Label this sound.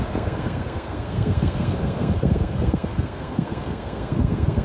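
wind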